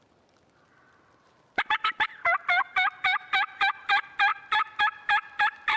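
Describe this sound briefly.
Turkey mouth call worked close by as hen talk: a few sharp single clucks.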